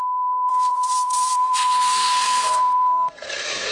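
Steady 1 kHz line-up test tone of the kind that accompanies colour bars, starting just after the beginning and cutting off suddenly after about three seconds. A hissing noise comes in under it before the first second and carries on after the tone stops.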